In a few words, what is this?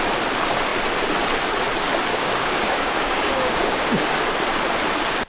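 stream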